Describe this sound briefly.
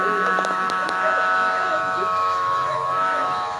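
Sumba kite hummer buzzing in the wind on a flying airplane-shaped kite: a steady drone of many tones together that wavers slightly in pitch.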